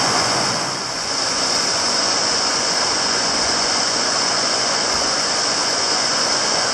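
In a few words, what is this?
waterfall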